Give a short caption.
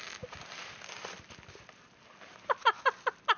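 Plastic stretch wrap being pulled off its roll and wound around tree trunks, crinkling and rustling in bursts.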